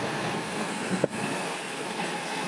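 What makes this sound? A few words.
train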